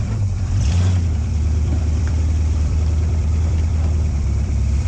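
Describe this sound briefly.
A four-wheel-drive vehicle's engine running at low revs.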